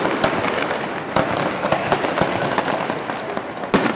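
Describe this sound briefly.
Fireworks display.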